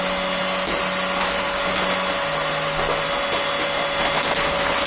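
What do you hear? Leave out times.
Vinyl wrap film crinkling and crackling as it is pulled and stretched by hand over a bumper.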